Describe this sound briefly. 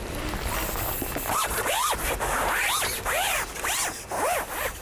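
Landing net and pole tackle handled as a hooked fish is netted.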